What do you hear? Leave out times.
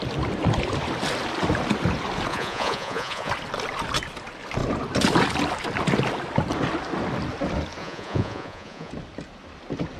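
Water slapping and lapping against a small boat's hull, with wind on the microphone and irregular knocks and rattles from handling gear aboard.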